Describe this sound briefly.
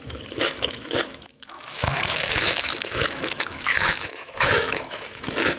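Close-miked eating sounds: crisp crunching and chewing of crispy fried food.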